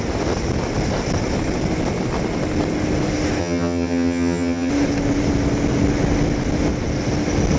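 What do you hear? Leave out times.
Kawasaki Ninja 250R parallel-twin engine pulling away.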